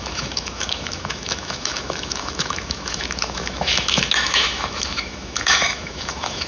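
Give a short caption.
Two shih tzus licking and chewing soft food off a spoon, with a few sharp clinks and scrapes of the spoon against the bowl.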